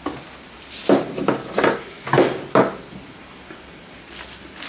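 Plastic desiccant canisters being taken out of a plastic tub and set down on a wooden table: about five sharp knocks and clatters in the first three seconds, then only faint handling sounds.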